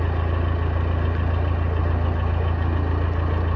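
Narrowboat's diesel engine running steadily, a low, even hum.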